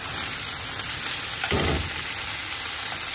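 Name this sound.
frying pan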